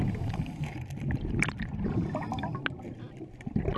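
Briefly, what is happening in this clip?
Scuba diver breathing through a regulator underwater.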